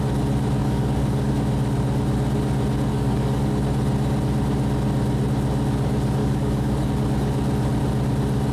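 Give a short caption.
Single-engine light aircraft's engine and propeller droning at a steady, unchanging pitch in cruise flight, heard from inside the cockpit.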